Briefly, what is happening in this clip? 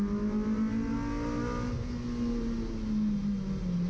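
Honda Civic Type R EP3 race car's four-cylinder engine heard from inside the cabin under hard racing. The engine note climbs and falls with throttle and gear changes.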